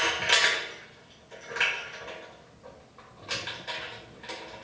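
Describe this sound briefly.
Stainless steel sample tap and tri-clamp fittings clinking and knocking against each other and the steel tank as they are fitted by hand, with short metallic rings.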